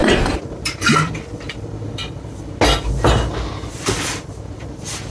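A few sharp clinks and knocks of hard objects being handled, a quick cluster at the start and then single strokes spread out, the loudest about two and a half seconds in, with quiet between.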